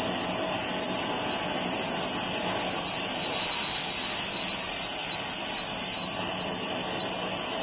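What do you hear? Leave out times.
Band saw running, its blade cutting through a block of rosewood: a steady high hiss.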